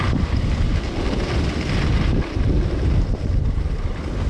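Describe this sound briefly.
Skis scraping and carving on packed snow during a fast descent.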